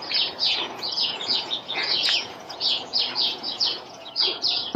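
Small birds chirping in a quick run of short, high chirps, about four a second, with a brief pause about four seconds in.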